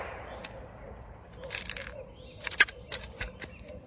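The echo of a 9mm shot fading out in the first half second; this round ruptured its case. Then near silence with a few faint, scattered clicks.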